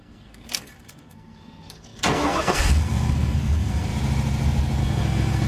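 A 1988 Mustang GT's 5.0 L (302) small-block Ford V8, fitted with a Trick Flow cam, starts on a light tap of the key a little over one and a half seconds in. It catches almost at once and settles into a steady idle.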